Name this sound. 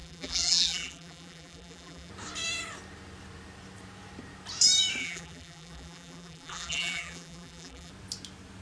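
kitten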